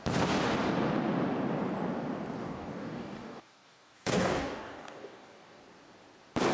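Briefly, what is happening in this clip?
Homemade aerial firework shells bursting overhead.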